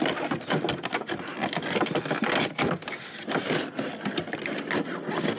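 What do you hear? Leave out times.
Crinkling and crackling of a Funko Pop box's clear plastic insert and cardboard as it is pulled out of the box, with irregular rapid clicks and a few sharper snaps of plastic and card.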